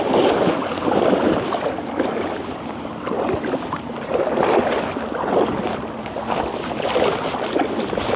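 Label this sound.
wading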